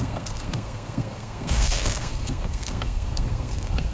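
PIAA silicone wiper blades sweeping across a wet windshield: a swish of blade on glass with a louder pass a little before halfway through, over a low rumble.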